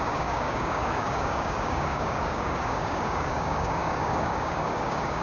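Steady city street traffic noise: a continuous even rush with no single vehicle standing out.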